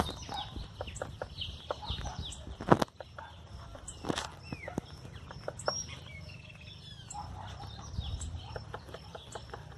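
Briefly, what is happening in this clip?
Woodpecker hammering with its bill: sharp knocks, some single and some in quick runs, like hammer blows. High bird chirps run through it.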